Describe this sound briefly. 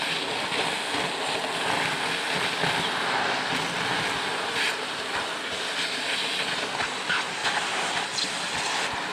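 Shark vacuum cleaner running steadily through its hose nozzle.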